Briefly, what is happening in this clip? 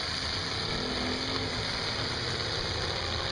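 Several demolition-derby pickup trucks' engines running and revving as the trucks shove against one another, a steady mechanical din with pitches that rise and fall.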